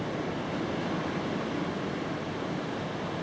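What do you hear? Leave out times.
Distant sea surf: a steady, even rush of waves breaking on the shore.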